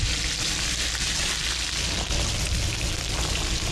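Bacon strips sizzling on an electric griddle: a steady frying hiss with small crackling pops.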